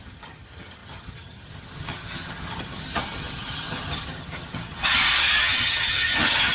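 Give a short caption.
Covered goods wagons of a slow-moving train rolling past, wheels clanking and screeching on and off over the rails above a low rumble.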